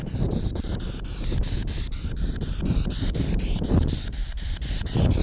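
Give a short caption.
Spirit box scanning through radio frequencies.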